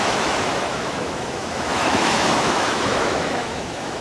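Ocean surf breaking and washing up a sandy shore. One wash fades at the start and another swells and recedes about two seconds in.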